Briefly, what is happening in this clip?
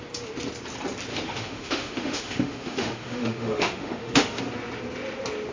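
Irregular clicks, taps and knocks of hands and tools handling the plastic and metal parts of an LED TV as it is taken apart.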